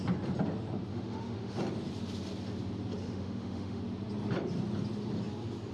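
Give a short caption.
Crawler excavator's diesel engine running steadily, with repeated metallic clanks and knocks throughout.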